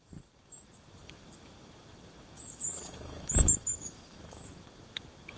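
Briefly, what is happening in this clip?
European crested tit calling at a feeder.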